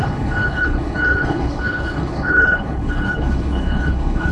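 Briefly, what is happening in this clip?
Reversing alarm on road-paving machinery beeping at an even rate throughout, over the steady low rumble of the road roller's and paver's engines.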